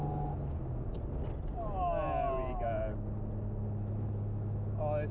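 1952 Alvis TA21's straight-six engine running under way, heard from inside the cabin, with a higher whine that stops about half a second in. About one and a half to two and a half seconds in, the engine note drops to a lower, steady pitch.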